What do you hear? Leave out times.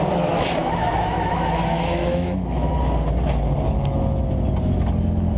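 Compact race car engine running hard, heard from inside the car, with tyre noise from the corners.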